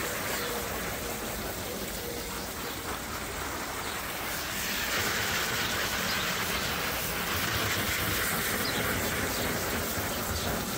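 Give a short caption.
Garden hose spraying water onto an inflatable hot tub lid and wet paving, a steady splashing hiss that swells and fades as the jet moves. Birds chirp faintly behind it.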